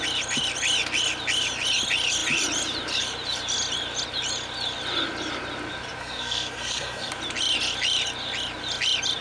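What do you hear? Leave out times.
A flock of evening grosbeaks calling.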